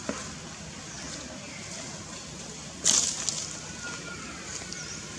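Steady outdoor background noise with a low hum, a faint click just under half a second in, and one brief loud noisy burst about three seconds in.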